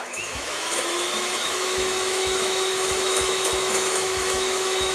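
Electric hand mixer switched on, its motor whine rising over the first second or so and then holding steady as the twin beaters whisk egg yolks in a glass bowl, with occasional low knocks.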